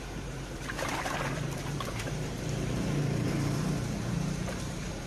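Water splashing as catfish and water are handled in mesh grading nets over a drum, with a sharp splash about half a second in and a click shortly after, over steady running water. A low uneven murmur rises near the middle.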